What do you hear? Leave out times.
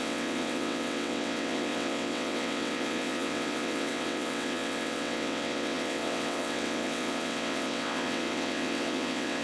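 Vutek UV-curing wide-format printer running while it prints, a steady mechanical hum and whine over a constant hiss.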